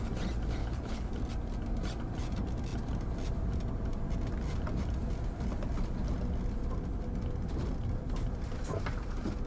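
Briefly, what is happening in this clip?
Front-load garbage truck running steadily with a low rumble and scattered knocks.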